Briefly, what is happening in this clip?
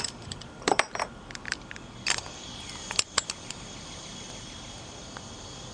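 Steady outdoor background with insects chirping high and continuously.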